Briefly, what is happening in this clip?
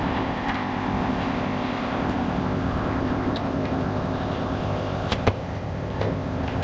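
Heavy-duty rotator tow truck's diesel engine idling steadily at close range.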